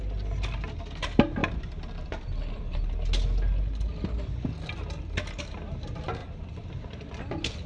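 A walking procession of monks carrying long wooden staffs: scattered sharp knocks and clicks at uneven intervals over a low rumble that fades out about halfway through.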